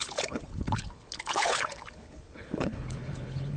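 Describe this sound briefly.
Water splashing and sloshing as a largemouth bass is let go back into the water.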